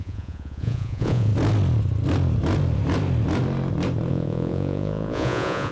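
4K Racing MCF250 250 cc supermoto motorcycle engine accelerating hard on a test ride. The engine picks up about half a second in, its revs climb steadily to a peak, then fall away just before the end.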